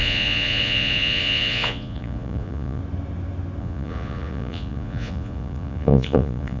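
E-cigarette dripping atomizer being drawn on while firing: an airy hiss with a steady high whistle and the coil's sizzle, cutting off abruptly about one and a half seconds in. A faint exhale follows, and a couple of sharp knocks come about two-thirds of the way through.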